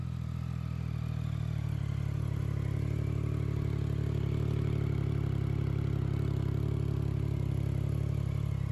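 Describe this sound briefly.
Triumph Street Triple 660's three-cylinder engine through a Kelpi Alpha muffler and link pipe, idling and blipped on the throttle.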